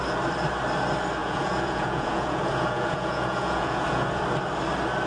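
Vehicle running and rattling steadily as it drives over rough, rutted field ground torn up by rooting hogs.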